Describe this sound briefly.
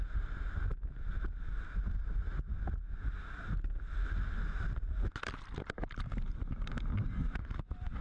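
Whitewater rapids rushing and crashing around an inflatable raft.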